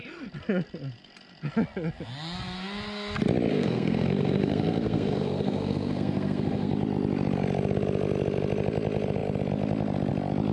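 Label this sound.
chainsaw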